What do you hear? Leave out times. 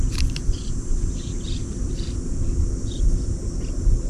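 Outdoor ambience on a small boat on a lake: wind rumble on the microphone, a steady high insect drone, and a faint steady low hum, with scattered small clicks.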